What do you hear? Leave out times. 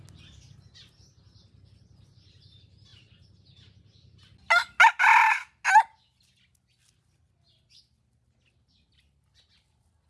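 Red junglefowl-hybrid decoy rooster crowing.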